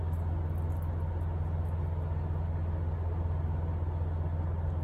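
Steady low hum of a running motor or electrical appliance, even and unchanging, with a faint hiss above it.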